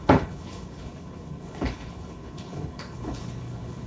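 Hands working bread dough in a stainless steel mixing bowl, with one sharp knock against the bowl just after the start, a softer knock near two seconds in, and faint handling noises between.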